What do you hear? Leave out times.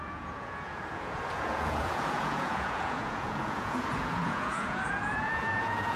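Fire engine siren, its pitch sliding slowly down and fading.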